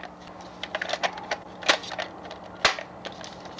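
Hard plastic clicking and clattering as a Trisonic manual VHS rewinder is pressed and clipped onto a VHS cassette, with two sharper snaps about one and a half and two and a half seconds in.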